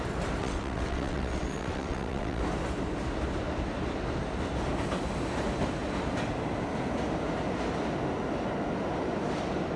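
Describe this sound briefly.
R32 subway train's stainless-steel cars running along the platform: a steady loud rumble with occasional clacks from the wheels.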